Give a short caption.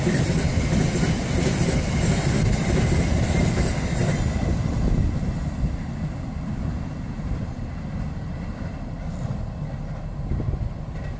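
A freight train's flat wagons roll past with clattering wheels and fade away.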